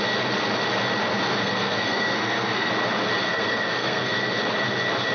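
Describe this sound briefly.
Steady jet aircraft noise in the cockpit, with a thin high whine over it, as the aircraft flies beyond its critical Mach number into the transonic buffet.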